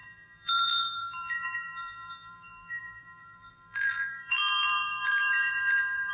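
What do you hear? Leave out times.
Chimes ringing.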